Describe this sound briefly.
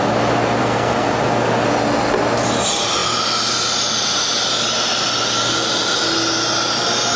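Steady machine hum from a CNC router under power.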